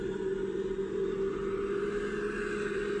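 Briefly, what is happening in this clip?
Motors of a 3D-printed RC model excavator running as the machine swings and digs, a steady whine that wavers only slightly in pitch.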